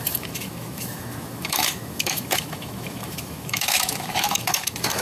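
Plastic clicks and rattles from a Siddeley toy jet being handled while its button is pressed to spring out a small Lightning McQueen car: a few separate clicks about two seconds in, then a quicker run of clicks near the end.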